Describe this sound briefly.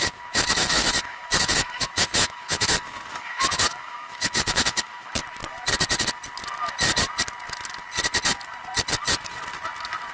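Domestic electric sewing machine stitching.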